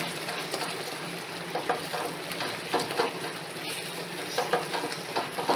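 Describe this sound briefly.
Spatula stirring and scraping through a hot, bubbling fudge mixture in a nonstick pan, in irregular runs of strokes over a steady sizzle from the cooking mixture as coffee is worked in.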